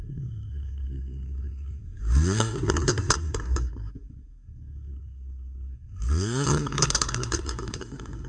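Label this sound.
car exhaust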